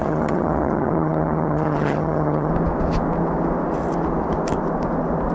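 A few soft, scattered crunches and scrapes of someone moving through snow among spruce branches, over a steady low hiss.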